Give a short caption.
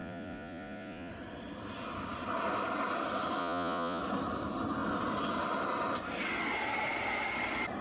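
Gas cutting torch burning through the steel shell of a scooter muffler.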